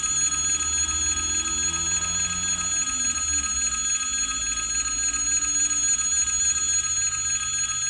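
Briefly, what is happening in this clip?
Electric warning bell of a railway pedestrian crossing ringing continuously while the pedestrian light shows red, the signal that the crossing is closed.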